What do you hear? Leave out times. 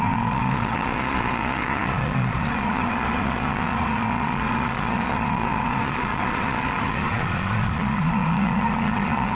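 Yamaha Super Ténéré motorcycle's parallel-twin engine running under way.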